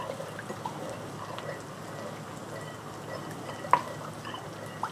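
A metal spoon stirring liquid sauce in a glass measuring cup, with small scrapes and light clinks against the glass, the loudest clink about four seconds in. Onions frying in a pan give a faint steady sizzle underneath.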